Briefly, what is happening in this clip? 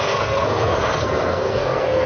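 Turbine engine of a Natrix RC model jet whining steadily in flight, its pitch falling slowly as the jet moves away.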